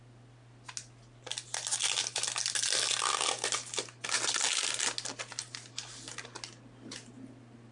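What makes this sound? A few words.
packaging wrapper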